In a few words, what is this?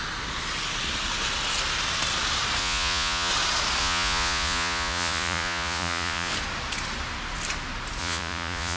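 camera shutter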